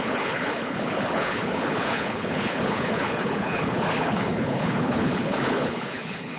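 F-35B jet in STOVL hover mode with its lift fan engaged: steady, dense jet noise with thin high whines that drift slowly down in pitch, dying down near the end.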